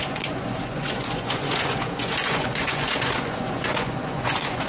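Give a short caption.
Water boiling in stainless steel pots of instant ramen noodles just dropped in, with irregular bubbling pops and crackles over a steady hiss.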